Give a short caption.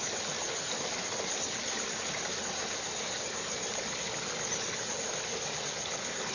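Steady insect chorus: a constant high-pitched drone over an even hiss.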